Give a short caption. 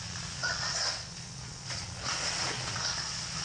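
Gauge rake scraping and pushing epoxy-coated pebbles across a concrete floor: rough rasping strokes with a few sharp clicks, over a steady low hum.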